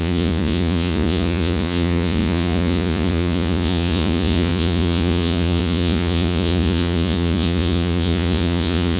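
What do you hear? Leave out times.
Multicrop thresher running steadily at working speed.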